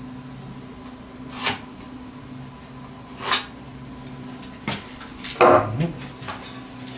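Timber being handled on a workbench: two short scrapes, then a loud wooden knock about five and a half seconds in as a small wooden block is set down on a board, over a steady low hum.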